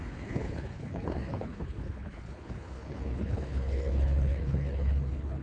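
Traffic noise with a motor vehicle's engine running nearby, its low hum swelling about three and a half seconds in, then easing near the end.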